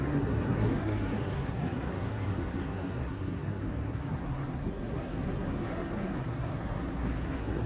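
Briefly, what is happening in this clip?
Road traffic passing a bus stop.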